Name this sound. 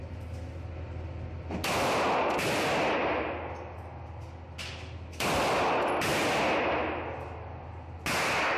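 pistol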